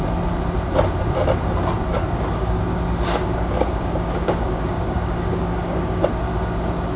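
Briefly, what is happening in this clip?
Steady low hum and hiss of room noise.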